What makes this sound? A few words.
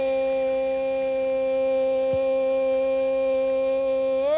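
commentator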